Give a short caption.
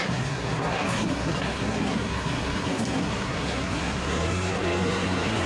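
Diesel engine of a backhoe loader running close by.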